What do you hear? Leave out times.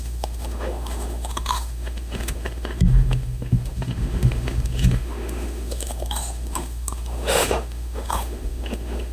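Close-miked chewing and biting of tteokbokki and fried snacks: wet clicks and crisp crunches in quick irregular succession over a steady low hum.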